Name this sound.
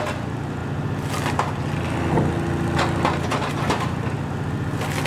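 wood shear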